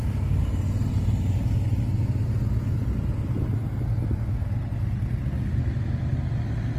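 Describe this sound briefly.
Several motorcycles riding past one after another, their engines running steadily.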